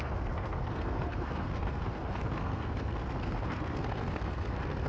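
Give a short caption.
Wind buffeting the microphone of an electric scooter ridden at speed, about 55 km/h: a loud, steady, rough low rumble, with a faint steady whine from the scooter underneath.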